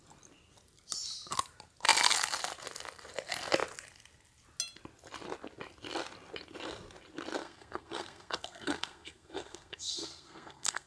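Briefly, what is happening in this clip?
Close-miked crunching and chewing of crispy deep-fried snacks (bakwan vegetable fritters, fried tofu and risol), with crisp batter crackling as it is picked apart and bitten.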